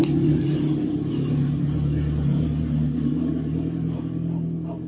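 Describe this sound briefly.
Tailor's scissors cutting through cloth.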